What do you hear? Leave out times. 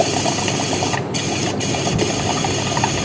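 Airbrush hissing as compressed air blows through it, cut off briefly about a dozen times as the trigger is let off and pressed again.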